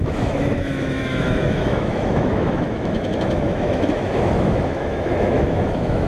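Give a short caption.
Yamaha YZ85 two-stroke dirt bike engine revving up as it accelerates.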